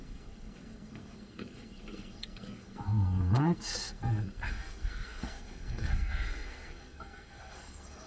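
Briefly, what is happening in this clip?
Hands working at the fuse box and wiring in a van's engine bay.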